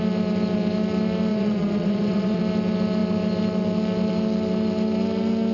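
DJI F450 Flame Wheel quadcopter's electric motors and propellers buzzing steadily in a hover, heard loud and close from the camera on the craft. The pitch wavers slightly now and then as the motors adjust.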